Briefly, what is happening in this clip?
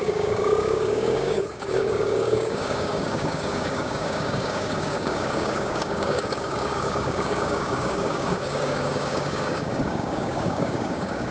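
BMW F800GS parallel-twin motorcycle engine running as the bike rides off and cruises, with wind and road noise.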